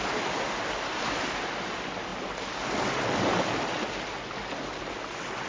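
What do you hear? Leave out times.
Ocean surf: waves breaking and washing ashore.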